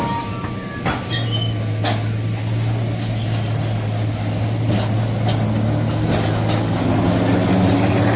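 A vehicle running with a steady low hum that starts about half a second in, its pitch rising a little near the end, with a few sharp clicks and knocks.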